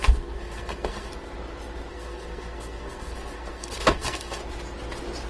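Hands handling a boxed graded comic on a table: a few short knocks, the loudest about four seconds in, with light rubbing and rustling between them.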